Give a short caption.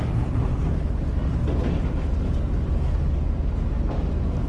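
A passenger ferry's engine gives a steady low drone under a constant rushing noise, with a few faint knocks scattered through.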